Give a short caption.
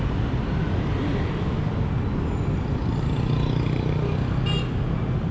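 Busy street traffic of motor scooters running and passing close by, a steady engine rumble.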